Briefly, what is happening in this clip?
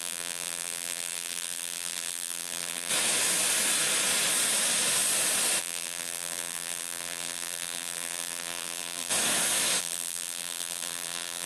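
Airbus H145 helicopter's twin turbine engines running during start-up: a steady hissing turbine whine with the main rotor turning.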